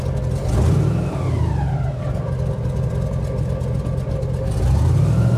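Motor engine running with a low steady drone, its pitch sliding down and later back up, louder about half a second in and again near the end.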